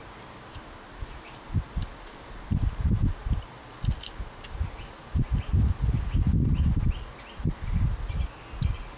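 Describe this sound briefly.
Small carving knife paring wood from a hand-held wooden figure, with the hands handling the piece: irregular soft scrapes and knocks, and a few faint sharper ticks.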